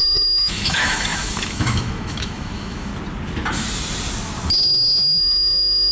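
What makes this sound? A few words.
plastic welding machine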